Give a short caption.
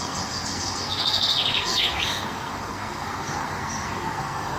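Songbirds calling: a short high chirp repeated again and again.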